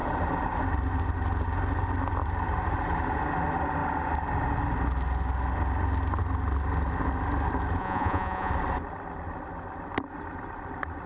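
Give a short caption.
Motorcycle engine running with wind noise while riding, as picked up by a camera mounted on the bike.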